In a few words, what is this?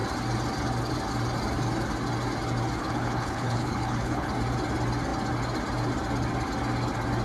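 hum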